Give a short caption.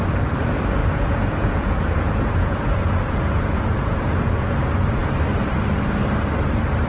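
Road noise from inside a car driving through a road tunnel.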